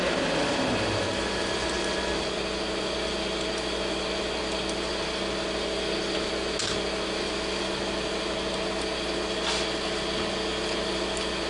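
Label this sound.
lathe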